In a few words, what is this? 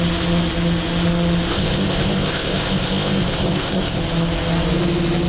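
quadcopter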